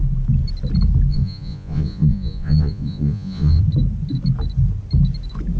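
Jet ski engine idling with a steady low hum, water slapping against the hull in irregular knocks, and a scattering of short, high-pitched ticks.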